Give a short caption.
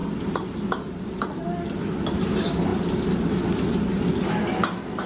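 Chopped garlic deep-frying in hot oil in a carbon-steel wok, the oil sizzling and bubbling steadily. A metal ladle stirs through it and scrapes and knocks against the wok a few times, over the steady low roar of the wok range.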